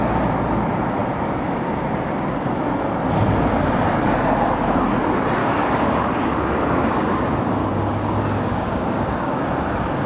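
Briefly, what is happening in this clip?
Classic cars and pickups driving past on a road, engines and tyres running.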